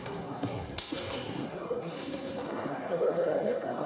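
Two steel training longswords clash sharply about a second in, the blades ringing on afterwards with a bright metallic ping, over voices in a large echoing hall.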